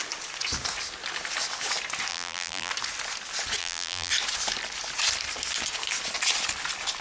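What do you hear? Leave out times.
A litter of young puppies eating from shallow metal pans: many quick, overlapping lapping and chewing clicks.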